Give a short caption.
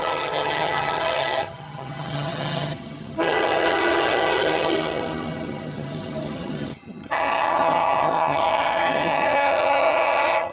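A series of different train air horns sounding one after another, each a chord of several notes.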